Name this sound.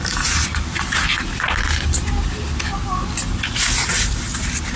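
magazine pages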